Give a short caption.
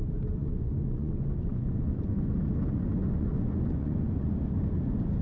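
Cabin noise of an Airbus A330-300 landing: a steady low rumble of engines and airflow heard from a window seat.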